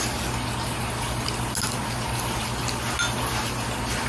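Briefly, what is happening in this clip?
Child eating sticky natto and rice from a spoon.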